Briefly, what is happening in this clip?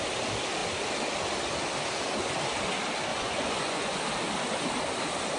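A river rushing in steady, noisy rapids over stones and around old wooden pilings.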